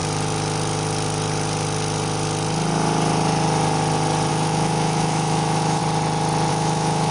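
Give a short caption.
Engine of a Miller engine-driven welder running steadily.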